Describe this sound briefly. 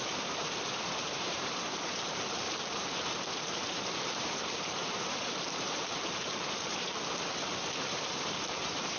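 Steady rain: an even hiss of falling rain with scattered faint drop ticks.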